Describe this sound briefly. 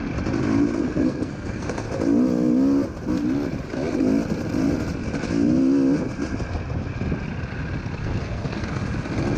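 Dirt bike engine running close up under riding load.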